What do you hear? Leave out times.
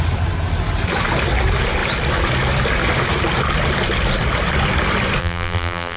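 Steady rush of a stream's running water, with a thin high whine that comes and goes.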